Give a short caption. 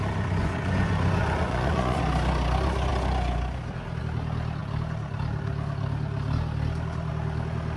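Mahindra 4x4 jeep's diesel engine running under load while driving a dirt off-road track.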